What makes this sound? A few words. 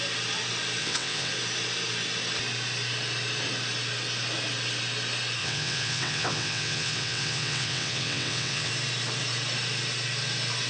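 machine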